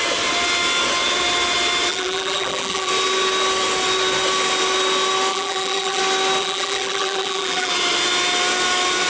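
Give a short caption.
Electric hand mixer beating cake batter, its motor whining steadily with slight shifts in speed.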